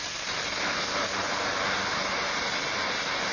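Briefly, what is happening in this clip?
Helicopter running on the ground with its main rotor turning as it taxis, a steady high-pitched turbine whine over loud engine and rotor noise.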